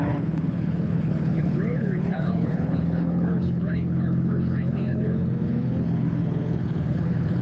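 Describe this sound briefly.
Two-rotor rotary engine of a 2009 Mazda RX-8 on an autocross run.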